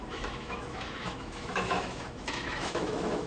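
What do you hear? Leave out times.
Eggs being cracked one after another on the rim of a stainless steel pot.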